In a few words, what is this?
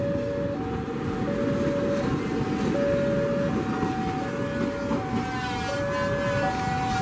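level-crossing alarm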